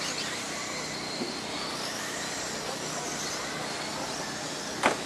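A pack of radio-controlled dirt oval late model cars running, their motors whining, with the pitch rising and falling as they go round. About four and a half seconds in there are two sharp knocks, the loudest sounds here: cars bumping into one another as they bunch up.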